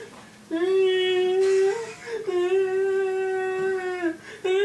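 A person's voice holding long, steady notes, one after another with short breaks between them, each a second or two long.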